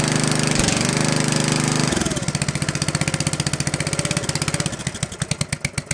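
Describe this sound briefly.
Small gas engine on a homemade log splitter running after being brought back to life from sitting unused.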